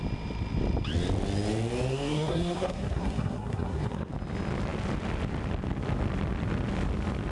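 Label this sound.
drone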